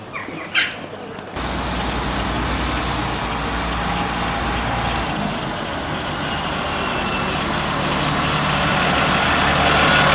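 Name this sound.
bus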